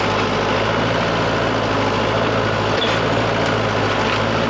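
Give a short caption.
New Holland Workmaster 55 tractor's diesel engine running steadily while the loader grapple carries a stump into a brush pile, with sharp cracks and snaps of brush now and then.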